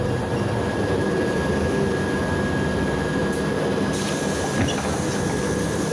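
Cabin noise of a Volgabus 5270G2 city bus running on liquefied natural gas: steady engine and road noise with a thin, steady high whine. A higher hiss joins about four seconds in, and the whine stops near the end.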